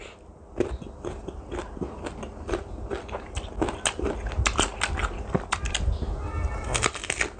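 Close-up crunching and chewing of young, crisp unripe water mango: many irregular sharp crunches as it is bitten and chewed.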